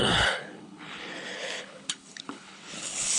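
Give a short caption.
A hooked bass splashing at the surface beside a kayak, with scattered knocks and rustles as it is handled and lifted from the water.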